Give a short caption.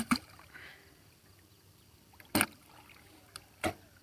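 Sharp knocks and taps on a small metal boat's hull as fishing lines are handled over its side. They come scattered, singly and in quick clusters of two or three.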